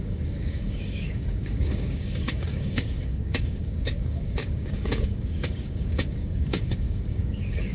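Tall grass and weeds being pulled and cut by hand, with sharp snapping clicks of stems about twice a second from about two and a half seconds in, over a steady low rumble.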